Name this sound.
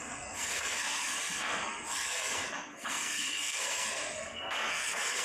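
soldering machine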